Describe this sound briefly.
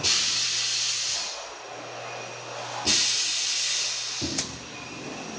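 Pneumatic hot-foil stamping press for licence-plate holders going through a stamping cycle.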